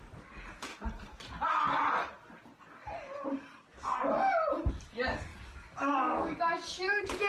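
People's voices exclaiming and calling out in bursts, with a few sharp thuds: about half a second in, around four and a half seconds in, and near the end.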